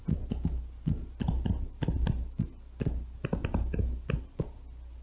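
Stylus tapping and clicking on a tablet's glass screen during handwriting: a run of quick, irregular clicks, with a short pause about four and a half seconds in.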